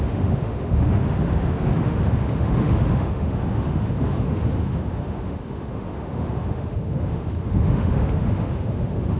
Tall Grass Prairie - Wind blowing in the countryside during spring, Tall Grass Prairie, Oklahoma, USA
Wind blowing in a field in Tall Grass Prairie Reserve. Sound recorded by a MS setup Schoeps CCM41+CCM8 Sound Devices 788T recorder with CL8 MS is encoded in STEREO Left-Right recorded in may 2013 in Oklahoma, USA.